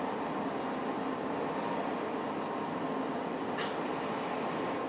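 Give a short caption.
Steady running noise of an electric commuter train heard from inside the carriage as it travels at speed: an even rumble of wheels on the rails with a faint steady hum and a few light clicks over rail joints and points.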